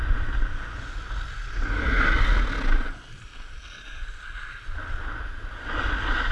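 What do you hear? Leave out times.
Wind buffeting the microphone of a ski helmet camera at speed, a heavy rumble, with the steady hiss and scrape of skis carving on hard-packed snow.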